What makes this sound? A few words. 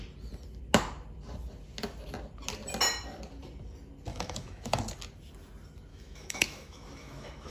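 clicks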